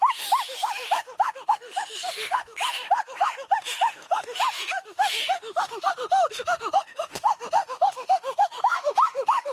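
A chorus of frogs croaking: short, arching notes repeating several times a second and overlapping. In the first half, noisy scuffs of hands and feet working in wet mud come and go.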